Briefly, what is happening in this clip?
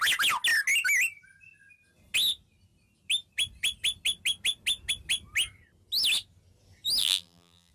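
White-rumped shama (murai batu) singing loudly: phrases of fast repeated whistled notes alternate with dense, twisting warbled runs, with short pauses between them.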